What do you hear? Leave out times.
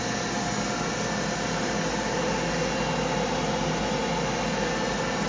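Powered-up Haas VF-1B CNC vertical mill humming steadily, with a few faint high chirps.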